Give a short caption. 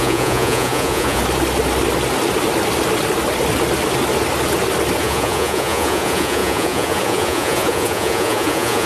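Small waterfall in a rock-lined garden stream, water splashing and trickling over stones in a steady rush.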